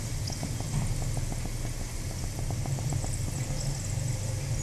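Grated potato shreds sizzling and crackling in hot oil in a kadhai, over a steady low hum, with a single light knock just after the start.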